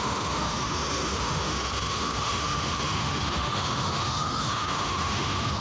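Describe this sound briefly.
Propane weed burner torch burning with a steady hiss as its flame chars wooden boards black.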